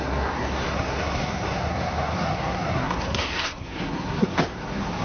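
Steady outdoor noise of road traffic at a roadside, with faint voices and a few short clicks near the end.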